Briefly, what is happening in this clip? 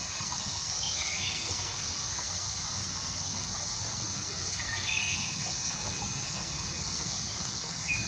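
Woodland ambience: a steady high-pitched insect chorus.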